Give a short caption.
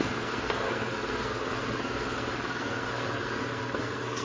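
A machine running with a steady hum.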